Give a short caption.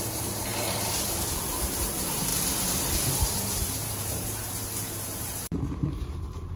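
Water spraying from a newly installed Delta handheld shower head onto the tiled shower floor.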